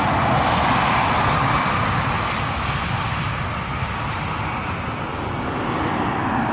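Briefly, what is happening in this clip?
Airbus A320's twin CFM56-5 turbofan engines at takeoff thrust.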